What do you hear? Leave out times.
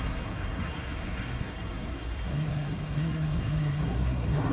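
Road traffic heard from a moving motorcycle taxi: a steady low engine and road rumble.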